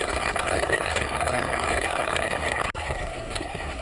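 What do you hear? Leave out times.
Wind rushing over the camera microphone while a Scott Nitrous downhill mountain bike rattles over a rocky trail: a steady loud rush with many small clicks and knocks from the chain, frame and tyres on stone.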